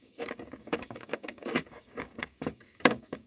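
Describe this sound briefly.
Handling noise from a phone microphone.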